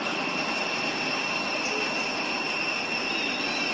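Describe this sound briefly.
Steady outdoor background: a constant high-pitched buzzing tone over an even hiss.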